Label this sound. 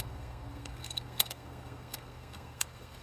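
harness buckle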